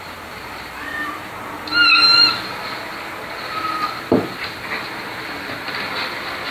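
Maine Coon kitten meowing: one loud, high mew about one and a half seconds in, with fainter short mews just before and after it. Two soft knocks follow, one past the middle and one near the end.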